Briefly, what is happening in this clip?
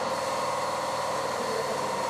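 Spray booth air-handling fans running with a steady, loud drone and a hum of several held tones.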